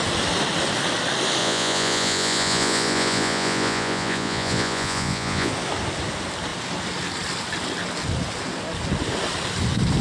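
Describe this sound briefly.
Sea waves washing against a concrete sea wall, with wind buffeting the microphone.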